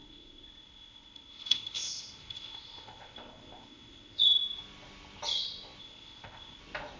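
Pygmy marmosets giving three short high-pitched calls, the loudest a brief whistle about four seconds in, with a sharp click just before the first call.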